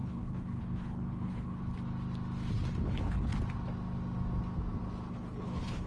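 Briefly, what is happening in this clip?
A steady engine hum, even and unchanging, with scattered clicks and knocks over it.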